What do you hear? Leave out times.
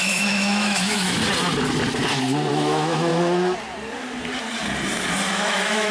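R5 rally cars with turbocharged four-cylinder engines driven flat out past the roadside, engine note climbing through the gears with sharp drops at each change. Tyres squeal in several places as the cars are thrown through tight corners.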